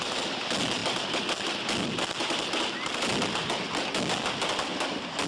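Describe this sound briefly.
A long string of firecrackers going off in a rapid, continuous crackle.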